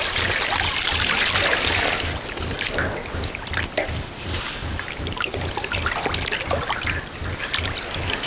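Water sloshing and splashing in a galvanized metal tub as a fully clothed person sits down and lies back in it. A loud rush of water in the first two seconds, then scattered small splashes and drips.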